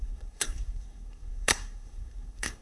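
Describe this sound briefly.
Slime being pressed, folded and kneaded by fingers, giving scattered sharp sticky pops and crackles, some louder than others.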